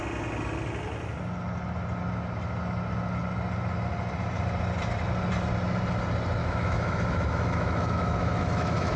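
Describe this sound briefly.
Claas Axion 850 tractor's six-cylinder diesel engine running steadily under load as it pulls a 6-metre Unia Max cultivator through the soil.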